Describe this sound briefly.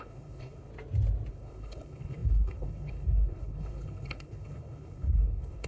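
Hands kneading and stretching a sticky glitter slime, with many small sticky clicks and pops and about six soft, dull thumps as it is squeezed and pressed down.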